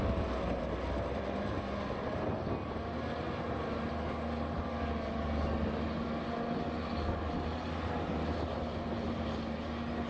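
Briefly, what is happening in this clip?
Cat 330D crawler excavator's C9 diesel engine running under hydraulic load through a dig, swing and dump cycle, its note dipping and rising as it works.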